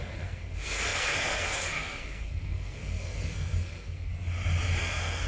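A woman's slow, audible breaths: a long one about half a second in and another near the end, with a faint low hum underneath.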